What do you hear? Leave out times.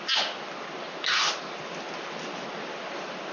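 New Zealand bellbirds calling.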